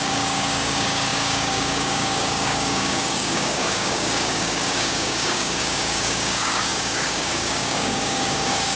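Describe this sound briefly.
Pressure washer spraying water onto a side-by-side's plastic body panels: a loud, steady hiss with a constant hum underneath, rinsing off the degreasing soap.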